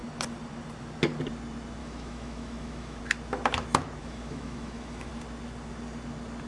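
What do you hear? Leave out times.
Scattered light clicks and taps from a wax-seal stamp and gift boxes being handled, over a steady low hum.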